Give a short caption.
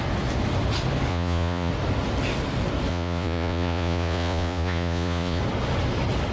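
Steady low kitchen hum with a few soft knocks and clicks.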